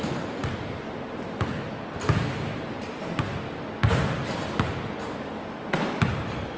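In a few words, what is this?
basketball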